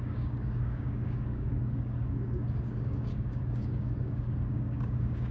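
A steady low engine hum that holds one pitch without rising or falling, with faint light ticks scattered through it.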